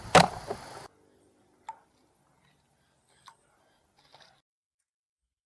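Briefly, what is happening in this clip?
A low whoosh.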